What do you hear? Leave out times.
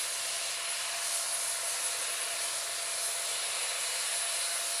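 MD 520N NOTAR helicopter running steadily: an even rushing hiss with a steady whine held at one pitch.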